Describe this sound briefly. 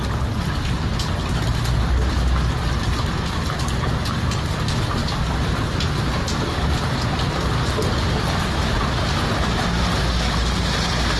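A wind-driven rain shower: a steady hiss of rain with many drops ticking, over a low rumble of wind.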